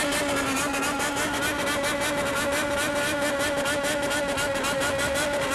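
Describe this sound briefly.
Customised Honda motorcycle engine revved hard through its silencer-fitted exhaust.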